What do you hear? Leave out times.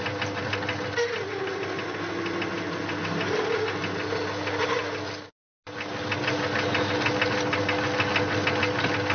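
Metal lathe running with a large twist drill boring out a dial ring held in the chuck: a steady motor and spindle hum under a fine rattling cutting noise.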